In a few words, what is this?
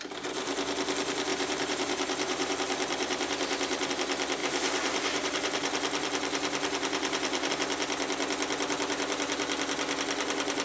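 steam engine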